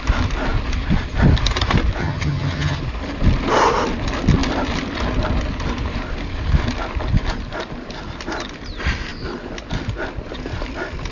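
Mountain bike ridden over bumpy grass: a run of irregular knocks and rattles from the bike over a low rumble of tyre and wind noise.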